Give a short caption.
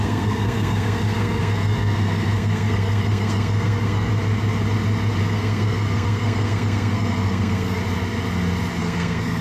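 Heavy diesel farm machinery, a tractor and a New Holland combine harvester, running with a steady deep engine hum.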